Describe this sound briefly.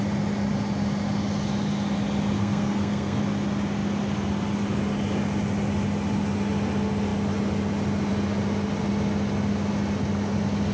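Engine running steadily: a constant low hum with a loud, even whirring noise over it, unchanging throughout.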